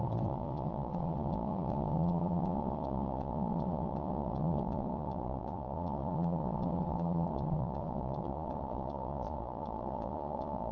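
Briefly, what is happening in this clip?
Car driving in traffic, heard from inside the cabin: a steady low engine and road rumble.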